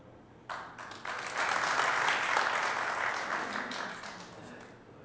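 Audience applauding, starting suddenly about a second in, at its fullest in the middle and dying away near the end.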